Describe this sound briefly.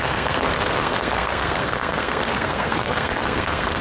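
Steady rain falling on a surface: an even hiss of rainfall with many small, separate drop impacts.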